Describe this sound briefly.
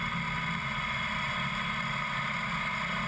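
Harley-Davidson Heritage Softail's V-twin engine running steadily at road speed, mixed with wind and road noise.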